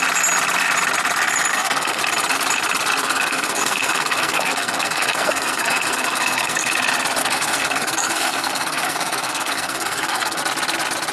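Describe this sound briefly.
Steam-powered grain mill running: the small steam engine drives the mill by a belt, a steady mechanical running and knocking of the grinding machinery.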